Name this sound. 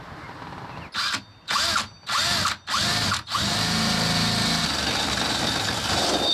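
drill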